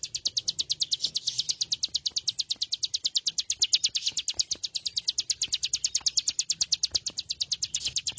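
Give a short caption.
Plain prinia (prenjak sawah) giving its dry 'klik klik' call.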